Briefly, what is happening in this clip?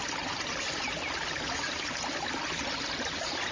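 Small waterfall trickling steadily onto rocks: a faint, even splashing of falling water.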